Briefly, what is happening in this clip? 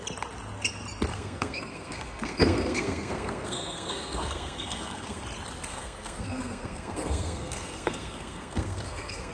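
Table tennis balls clicking off bats and tables, with several tables in play in a large hall, over background chatter.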